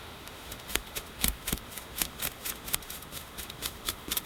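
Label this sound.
fish scaling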